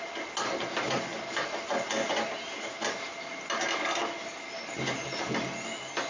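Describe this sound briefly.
Allen key working a screw into a metal mounting plate on an aluminium extrusion.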